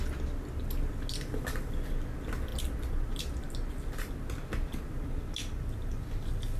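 A person chewing food close to the microphone: irregular mouth clicks and smacks over a steady low hum.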